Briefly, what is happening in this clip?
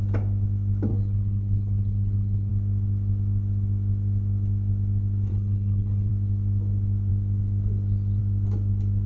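Steady low electrical hum with even overtones, like mains hum picked up by the recording setup.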